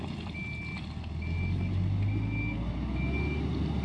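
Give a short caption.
Hidromek 102B Alpha A5 backhoe loader's diesel engine running under load, its pitch rising and falling as it works.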